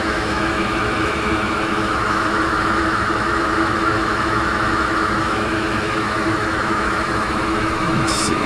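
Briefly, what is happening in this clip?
Hot air rework station blowing steadily, heating a small component so it can be desoldered from a logic board.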